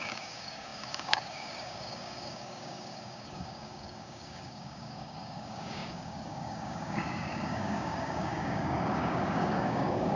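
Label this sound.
outdoor ambience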